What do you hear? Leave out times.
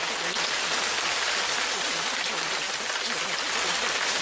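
Steady rain recording: an even hiss of rainfall with scattered sharp drop ticks.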